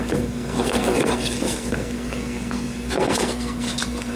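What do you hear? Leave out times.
Cardboard box and plastic packaging being handled and unpacked.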